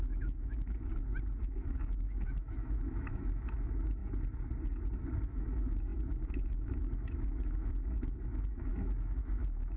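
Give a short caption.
Steady wind buffeting on the microphone with the low, even noise of a dog scooter's wheels rolling over a gravel road.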